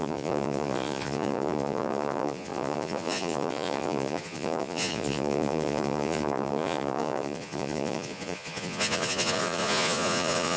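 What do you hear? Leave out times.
Vintage Harley-Davidson V-twin being kick-started, with irregular knocks and bursts from the attempts.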